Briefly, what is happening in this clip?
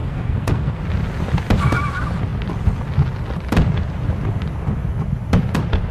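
Aerial fireworks display.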